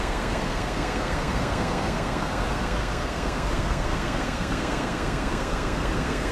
Scarborough Lifeboat, Foreshore Rd, Scarborough, UK - Falling tide ...
Falling tide ... on the slip way of the RNLI station ... lavalier mics clipped to bag ...